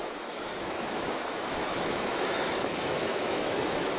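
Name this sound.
waves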